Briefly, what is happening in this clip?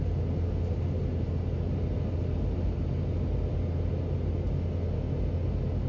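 Cabin noise of a Boeing 717-200 in its climb: a steady low roar of airflow and its tail-mounted Rolls-Royce BR715 turbofans, with a faint high steady tone above it.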